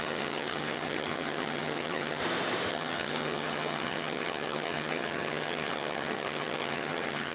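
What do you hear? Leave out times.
Large-scale live steam model locomotives running in a big exhibition hall, with a steady hiss and a low, even hall hubbub.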